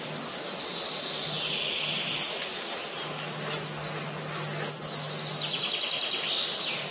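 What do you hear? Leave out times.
Forest birds calling.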